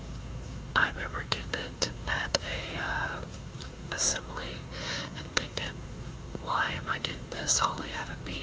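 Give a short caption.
A woman whispering continuously, breathy speech with no voiced tone, over a faint steady low hum.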